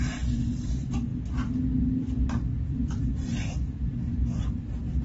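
Marker pen scratching a series of short strokes across cardboard, faint, with a longer stroke at the start. A low steady hum runs underneath.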